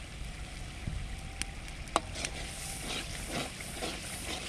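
Wood fire burning under a large iron karahi of steaming food: a steady low rumble with scattered crackles and one sharp click about two seconds in. In the second half a metal ladle stirs the pot, giving a quick run of irregular scraping and sizzling strokes.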